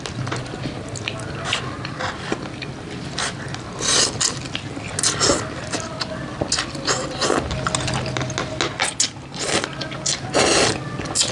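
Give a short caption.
Close-up eating sounds: crunchy bites into fried chicken and chewing, in many short irregular bursts, with light clinks of a spoon and chopsticks on bowls and plates. A low steady hum runs underneath.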